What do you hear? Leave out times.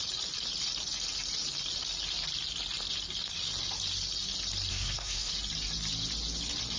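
Small battered fish deep-frying in hot oil in a wok, a steady sizzle.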